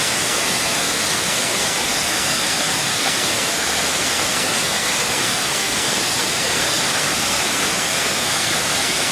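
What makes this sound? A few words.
waterfall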